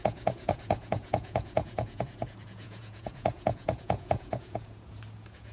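Prismacolor coloured pencil scratching over colouring-book paper in quick back-and-forth shading strokes, about four or five a second, with a short pause midway; the strokes stop about four and a half seconds in.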